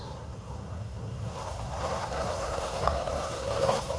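Handheld crank seed spreader scattering white clover seed over a food plot: a fine hiss and patter of seed landing that starts about one and a half seconds in and grows louder.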